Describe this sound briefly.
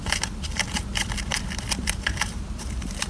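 A gerbil gnawing on a cardboard paper-towel tube: rapid, crisp crunching clicks in bursts, broken by a few short pauses.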